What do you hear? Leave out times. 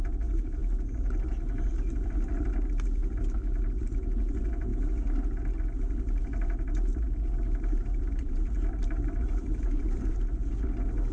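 Bicycle rolling over a wooden plank boardwalk: a steady low rumble from the tyres running over the boards, with faint scattered clicks.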